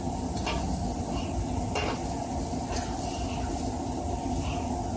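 Thin ribeye steak sizzling on a steel flat-top griddle, with a few sharp clicks of a metal knife and tongs striking the plate as the meat is chopped.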